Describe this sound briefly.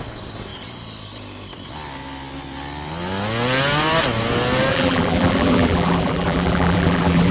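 Motorcycle engine running while riding, with a haze of wind and road noise. It holds a steady note, eases off with falling pitch.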